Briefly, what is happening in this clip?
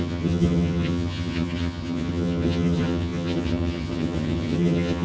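Steady rain falling, with thunder rumbling underneath.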